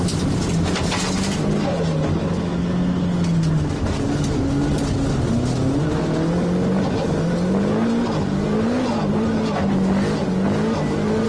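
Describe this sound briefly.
Nissan S15 Silvia race car heard from inside its stripped cockpit.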